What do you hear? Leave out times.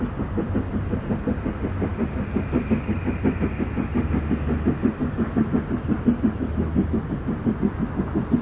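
Steam locomotive working a train, its exhaust chuffing in a quick, steady rhythm.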